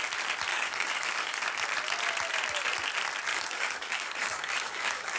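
Large audience applauding: many people clapping together in steady, dense applause.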